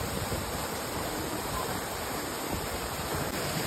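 Waterfall pouring into a shallow pool at close range: a steady, dense rush of falling and splashing water.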